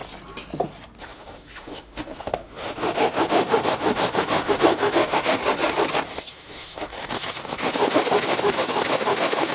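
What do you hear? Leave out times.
A bare hacksaw blade scraping and sawing into expanded polystyrene foam, scoring a line along the edge of a foam box.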